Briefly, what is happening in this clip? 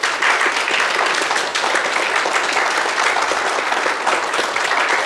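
Audience applauding.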